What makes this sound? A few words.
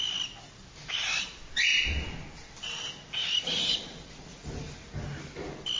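cockatiel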